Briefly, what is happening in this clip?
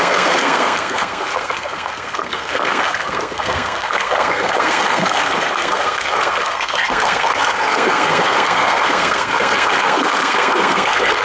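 African elephant calves wallowing in a muddy waterhole: thick mud and water sloshing and splashing, swelling and easing irregularly as they roll and push through it.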